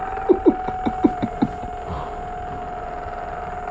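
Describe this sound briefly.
A small electric motor humming steadily at one pitch.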